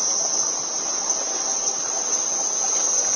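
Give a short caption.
Cicadas in the park trees singing in a steady, unbroken, high-pitched buzz.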